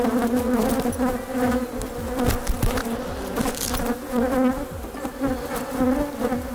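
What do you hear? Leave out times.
Upset honeybees buzzing loudly close around the microphone, a steady wavering drone with a pitch near 250 Hz, crossed by scattered short clicks and knocks. The bees are agitated by the hive being opened and worked.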